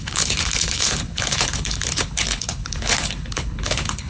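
Plastic packaging bag crinkling as it is handled, in many quick, irregular crackles.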